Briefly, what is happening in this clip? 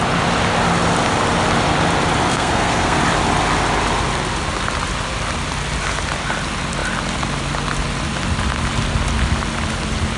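Wind buffeting the microphone over a steady low hum.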